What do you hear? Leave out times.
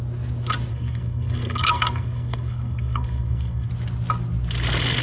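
Metal timing-chain links clicking against the sprockets and each other as the double-row chain of a Mercedes OM642 V6 diesel is worked through by hand. A steady low hum sits under it. The clicks are scattered.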